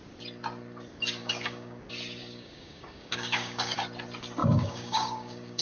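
Scattered light clicks and knocks from people moving about on the stage, over a steady low hum. One low thump stands out about two-thirds of the way through.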